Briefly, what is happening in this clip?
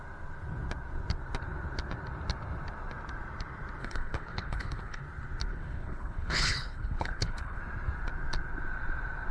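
Riding noise from a bicycle: a steady low rumble of wind and road.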